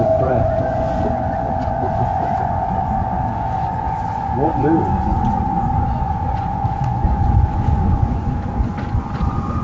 Tempelhofer Feld, Berlin, Deutschland - Berlin Sonic Places: Max Eastley, aeolian harps
Max Eastley talks about his aeolian harps installation during Berlin Sonic Places. The project Klang Orte Berlin/Berlin Sonic Places was initiated by Peter Cusack in the frame of his Residency at The DAAD Artists-in-Berlin Program and explores our relationship with and the importance of sound in the urban context.